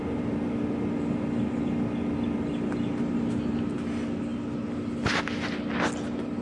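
A steady low hum, with a few sharp clicks or knocks about five and six seconds in.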